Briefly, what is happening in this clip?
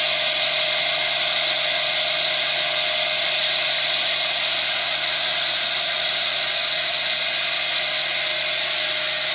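A tractor-mounted two-drum mower driven from the tractor's PTO, running with the tractor's engine while cutting tall grass. It makes a steady mechanical whine.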